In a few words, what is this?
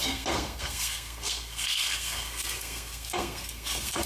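exhaust flange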